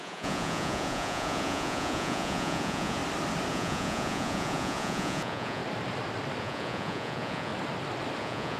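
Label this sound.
waterfall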